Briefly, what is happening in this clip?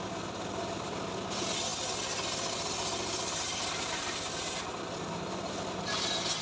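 Homemade bench circular saw ripping mahogany boards lengthwise.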